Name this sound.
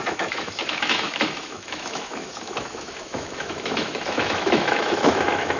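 tree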